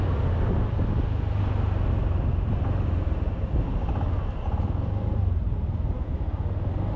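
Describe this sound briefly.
Honda scooter's small single-cylinder engine running as it rides at low speed through street traffic, with wind and road noise on the camera microphone.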